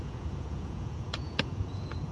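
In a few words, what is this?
chirps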